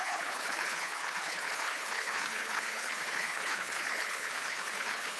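Crowd applauding: steady, dense clapping from a large audience.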